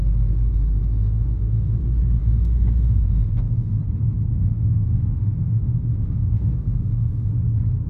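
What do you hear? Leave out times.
Steady low rumble of road and engine noise heard inside a Toyota Camry being driven.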